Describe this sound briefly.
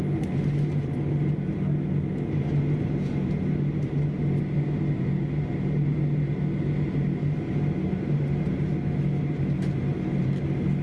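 Cabin noise beside the wing of a Boeing 737-800, its CFM56 jet engines running steadily at ground idle: a constant low drone with a thin, steady high whine over it.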